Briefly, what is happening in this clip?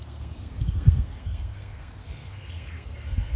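Wind buffeting the microphone in low rumbles and gusty thumps.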